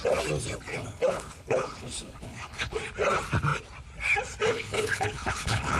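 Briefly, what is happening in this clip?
Chained pit bull-type dog panting hard and whining in long, high drawn-out stretches, with a few barks.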